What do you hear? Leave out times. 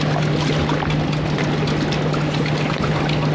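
Choppy lake water lapping and splashing against a fishing boat's hull, over a steady low hum, with a few light knocks and ticks scattered through it.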